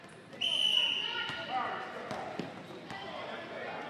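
Basketball game in a gym: a high, shrill steady tone sounds for about a second near the start, then a basketball bounces on the hardwood court amid players' and spectators' voices, echoing in the large hall.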